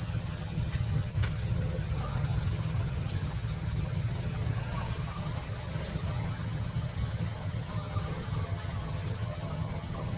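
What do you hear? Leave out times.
Insect chorus.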